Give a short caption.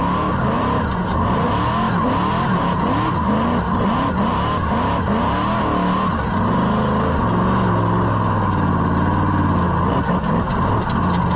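Whipple-supercharged rock bouncer engine revving hard and easing off again and again as the buggy climbs the course, heard from the cockpit, with a steady high whine running under it.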